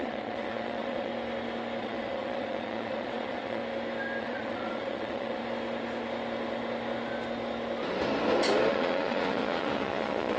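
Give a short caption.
Mercedes-Benz Citaro K city bus heard from inside the passenger cabin.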